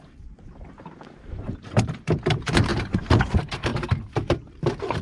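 Quick, irregular knocks and clicks on a small fishing boat, getting busy about two seconds in, with some heavier thuds among them.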